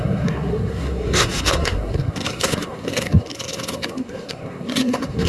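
Utility knife blade cutting and scraping a small piece of soft wood, making a string of short scrapes and clicks.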